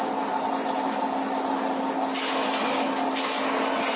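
Marker writing on a whiteboard, with short scratchy strokes about two and a half and three and a half seconds in, over a steady low hum.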